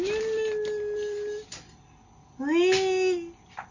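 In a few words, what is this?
child voice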